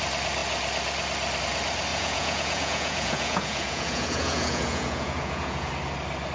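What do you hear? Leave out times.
Ford 312 cubic-inch Y-block V8 of a 1957 Thunderbird idling steadily and evenly.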